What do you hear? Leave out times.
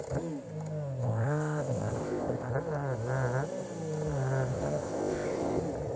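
Vehicle engine running, its pitch rising and falling over and over.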